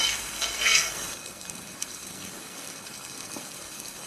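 Omelette frying in a non-stick pan: a few sharp sizzling crackles in the first second, then a faint steady sizzle.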